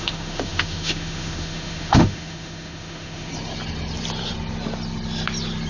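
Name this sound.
car door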